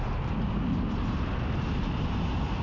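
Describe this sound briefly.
Loud, steady wind rushing over the microphone of a speedflyer's camera during a fast dive, the airstream buffeting it.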